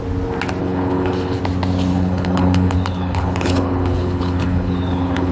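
A motor vehicle's engine running steadily with a low hum, its pitch shifting slightly, with a scatter of light clicks and rustles over it from about half a second in.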